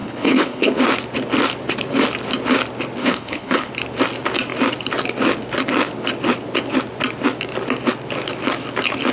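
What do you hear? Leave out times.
Crunchy chewing of an almond bonbon stick, a twisted pastry coated in chocolate and chopped almonds.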